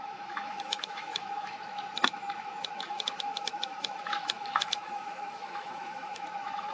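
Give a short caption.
Fallow deer bucks sparring: their palmate antlers clack and rattle together in quick, irregular clicks, some sharper than others. A steady faint tone runs behind them.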